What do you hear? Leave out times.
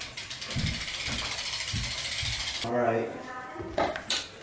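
An office door opening and a bicycle wheeled in over the threshold, with knocks and clatter as the bike and helmet are handled.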